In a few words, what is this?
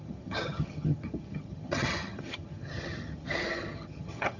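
breathing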